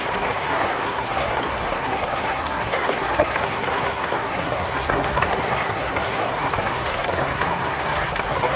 建農里, Taitung City - Streams
Streams, The weather is very hot
Zoom H2n MS +XY
Taitung County, Taiwan, 4 September 2014